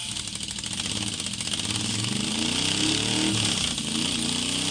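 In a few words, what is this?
motorcycle exhaust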